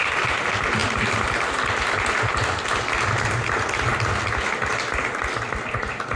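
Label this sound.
applause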